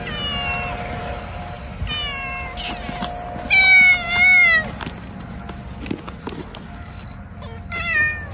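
Cat meowing: about five meows, each falling in pitch, the two loudest back to back about three and a half seconds in.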